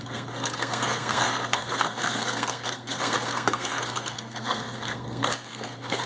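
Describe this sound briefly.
Aluminium foil crinkling and crackling as it is pressed and handled around a covered cake pan, in quick, irregular crackles.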